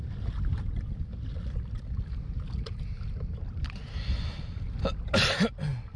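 Wind buffeting the microphone with a steady low rumble, over scattered small clicks and knocks of the landing net and fishing gear against a kayak. A short, loud scuffle and knock comes about five seconds in.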